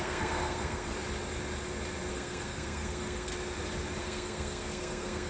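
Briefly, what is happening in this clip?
Ride noise on the upper deck of a Wright Electroliner battery-electric double-decker bus under way.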